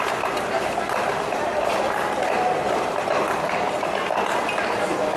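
Speed skating rink ambience: irregular sharp clicks and knocks over a low hiss, with no steady rhythm.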